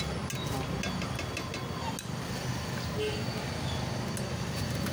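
Steel spoons clinking sharply against steel bowls and containers, a scattered series of clicks as corn is stirred and masala spooned in, over a steady low rumble of street traffic.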